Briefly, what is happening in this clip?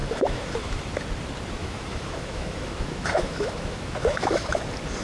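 Scattered small water splashes and drips, a few at a time in two short bursts.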